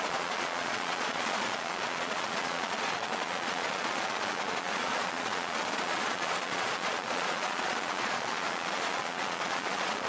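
Steady rushing and splashing of water in an indoor koi pond, from the inflow and aeration welling up at the surface, with a faint steady hum underneath.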